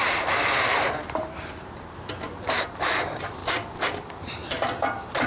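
Cordless drill-driver with a socket spinning a nut onto a bracket bolt for about a second and a half, followed by a series of scattered sharp clicks.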